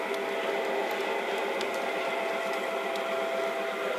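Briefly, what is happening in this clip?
O-gauge model train running past, its heavyweight passenger cars rolling on the track with a steady mechanical whir. Faint clicks come now and then.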